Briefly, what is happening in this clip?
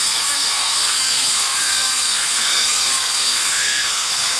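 Black & Decker RTX rotary tool running on medium speed with a stone grinding bit, sanding out the inside of a short 1/2-inch PVC pipe stub.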